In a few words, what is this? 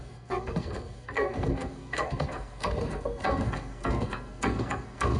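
hydraulic press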